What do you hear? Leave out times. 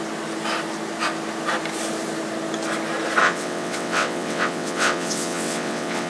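White chalk ink marker tip writing on a vinyl chalkboard label: faint, irregular short scratching strokes as the letters are drawn.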